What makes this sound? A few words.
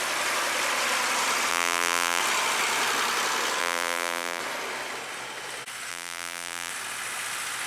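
tractor engine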